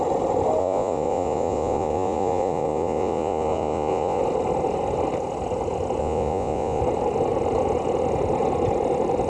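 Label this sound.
boat engine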